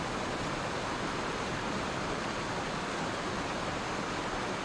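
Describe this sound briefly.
Mountain headwater stream rushing over small cascades and between boulders, a steady full rush of water. The stream is running high with rain and snowmelt.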